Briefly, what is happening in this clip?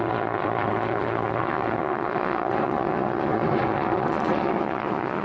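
Jet airliner engines.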